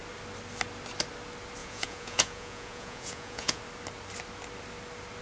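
Yu-Gi-Oh trading cards flicked through by hand, one card slid off the front of the stack at a time: a run of sharp card snaps and clicks at uneven intervals, about every half second, over a faint steady hum.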